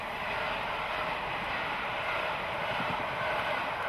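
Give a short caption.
Rain pattering loudly on a plastic bag over the microphone while the BR Standard Class 7 steam locomotive 70000 Britannia approaches with its train.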